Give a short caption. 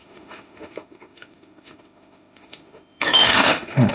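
A toddler eating: faint small chewing and mouth clicks.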